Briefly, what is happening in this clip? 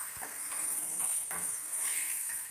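Automatic rotary standing-pouch packing machine running: a steady high hiss with repeated mechanical clunks and clacks as its pouch grippers index round.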